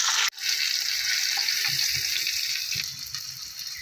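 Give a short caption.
Semolina-coated Indian mackerel frying in hot oil in a pan: a loud, steady sizzle.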